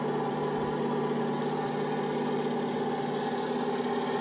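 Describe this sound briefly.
Simulated tank engine sound from a radio-controlled model Sherman Firefly's sound unit, a steady engine drone through a small speaker.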